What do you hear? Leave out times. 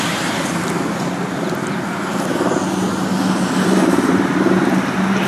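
Small RC model airplane engine idling with a steady low hum.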